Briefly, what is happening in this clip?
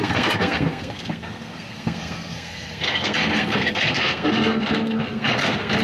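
Volvo crawler excavator at work.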